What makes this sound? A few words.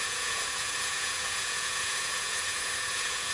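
hiss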